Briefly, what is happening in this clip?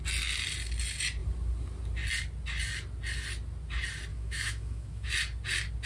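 Ever Ready 1914 single-edge safety razor scraping through lathered stubble in short, repeated strokes, each a quiet crisp scratch.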